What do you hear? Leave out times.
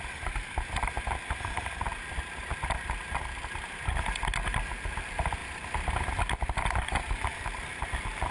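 Go-kart engine running hard on track, heard from on board, with heavy wind buffeting on the microphone throughout.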